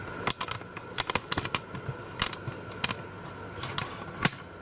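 Irregular light clicks and taps from handling a phone and cables, scattered unevenly, over a faint steady whine.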